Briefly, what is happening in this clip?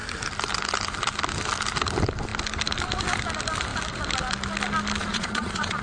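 Storm wind and rain battering a motorized outrigger boat at sea, a loud, dense rush that buffets the microphone. Beneath it the boat's engine drones as a steady low note.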